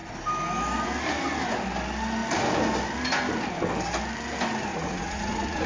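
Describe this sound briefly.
Automated side-loader garbage truck running at the curb while its arm lifts and empties a cart: a whine rising and falling over the diesel engine.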